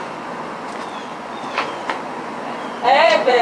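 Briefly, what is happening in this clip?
A passing vehicle.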